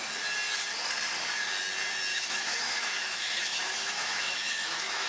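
Electric welding during a repair to a steam locomotive's boiler: a steady hiss and crackle, fading out near the end.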